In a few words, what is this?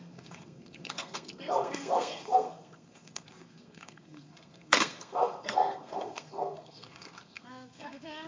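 scooter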